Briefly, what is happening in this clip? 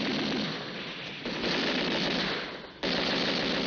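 Sustained automatic gunfire from machine guns and submachine guns in a film battle soundtrack. The fire comes in long runs, and the sound changes abruptly several times where the film cuts between shots.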